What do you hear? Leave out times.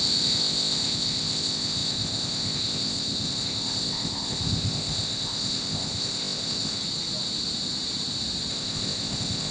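A steady, high-pitched chorus of insects trilling without a break.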